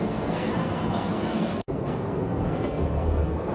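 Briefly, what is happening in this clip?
Crowd of people talking at once in a busy work area, over a steady low mechanical hum.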